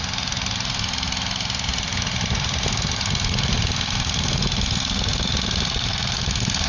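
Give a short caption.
Evatech Hybrid 22T remote-controlled tracked slope mower running and cutting grass, its small petrol engine holding a steady speed and growing steadily louder as the mower comes closer.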